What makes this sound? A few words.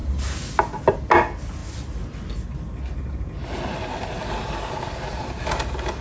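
tool handling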